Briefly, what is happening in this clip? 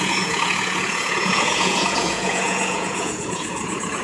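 A Top Select-Labrie recycling truck's diesel engine running as it drives off, a steady low hum that slowly grows fainter.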